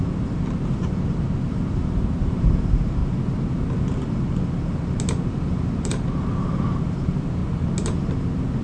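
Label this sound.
computer mouse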